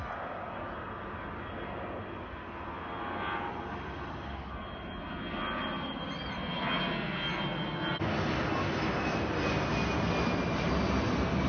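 Twin-engine jet airliner climbing out after take-off and passing overhead: a broad engine rush with a faint high whine, growing louder and stepping up sharply about seven and a half seconds in.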